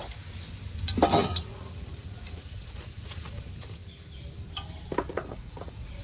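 A metal spoon knocking and scraping against a pan or kadai of frying bajji, with a faint sizzle of hot oil underneath. There are a few scattered clinks and one louder clatter about one and a half seconds in.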